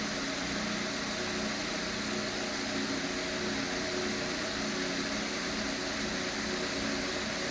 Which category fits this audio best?
Soundscapes > Indoors